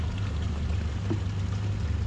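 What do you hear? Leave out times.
Boat engine idling in a steady low rumble, with light splashing as live baitfish are tipped from a dip net into the boat's bait tank.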